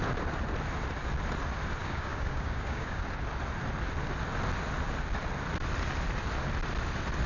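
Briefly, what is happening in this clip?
A car driving at steady speed: continuous engine and road noise, with tyre noise from the wet road surface.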